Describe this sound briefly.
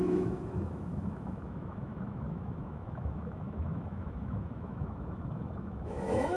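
Whale calls over a steady low background noise.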